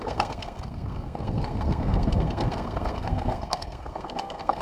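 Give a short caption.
Downhill mountain bike riding a dirt trail: a low rumble of tyres on the ground and wind on the microphone, with frequent rattles and knocks from the bike over bumps.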